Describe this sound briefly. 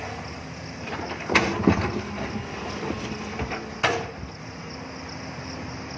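JCB tracked excavator's diesel engine running steadily under hydraulic load while it digs into a rocky hillside.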